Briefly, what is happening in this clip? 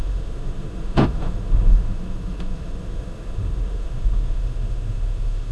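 Car driving slowly, heard from inside the cabin: a steady low engine and road rumble.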